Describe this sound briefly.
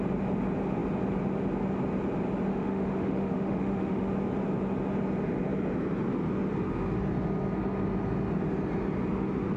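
Sany concrete pump's diesel engine and hydraulic drive running steadily under test, a constant loud machine hum with a steady low drone.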